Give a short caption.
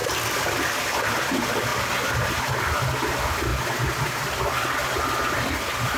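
HO-scale model trains (E444 electric locomotive hauling UIC-X coaches) running on the track: the wheels roll with a steady rush and many small clicks.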